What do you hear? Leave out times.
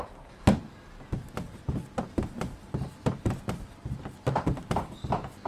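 Wooden rolling pin knocking and clacking on a stainless-steel counter as dough is rolled out.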